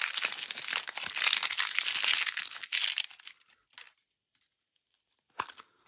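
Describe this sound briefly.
A printed plastic wrapper being peeled and crinkled off a ball-shaped lollipop.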